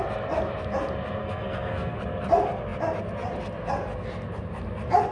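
A dog barking in short, sharp yaps, about seven or eight spaced irregularly, over a steady low rumble.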